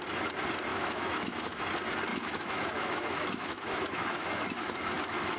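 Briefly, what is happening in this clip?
Antique hit-and-miss gas engine running while it drives a water pump, with water pouring from the spout into a barrel.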